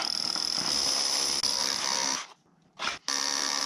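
Power drill boring through concrete and brick with a long 16-inch masonry bit, running steadily with a high whine. It stops about two and a half seconds in, gives a short burst, then runs again.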